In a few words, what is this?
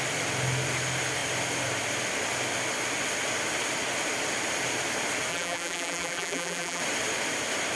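rain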